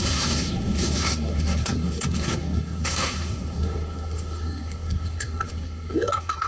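Eggs being tapped and cracked at a pan of simmering tomato sauce: a few sharp clicks, two about two seconds in and one near the end, over a steady low hum.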